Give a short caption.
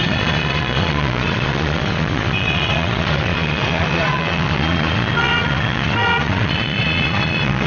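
Congested street traffic: car and motorcycle engines running in a steady rumble, with car horns honking several times.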